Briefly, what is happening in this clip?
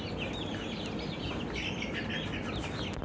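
A flock of five-week-old chicks (Barred Plymouth Rocks, Golden Buffs and Easter Eggers) cheeping without pause, many short high peeps overlapping, over a steady low hum. A few sharp clicks stand out above the cheeping.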